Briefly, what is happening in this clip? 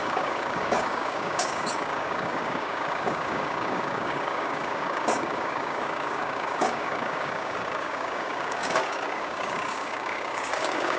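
New Holland T5070 tractor's diesel engine running steadily, with a few sharp clicks.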